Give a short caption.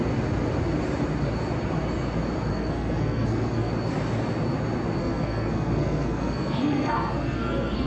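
A Tokyo Metro Ginza Line 1000-series subway train arriving at an underground platform: the rumble of wheels and traction motors grows steadily louder as it pulls in, with a high whine as it brakes.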